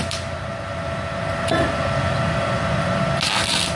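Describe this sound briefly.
Stick welding with a 3.2 mm electrode at about 80–90 A on a Multipro Solid 125A-ST IGBT inverter welder.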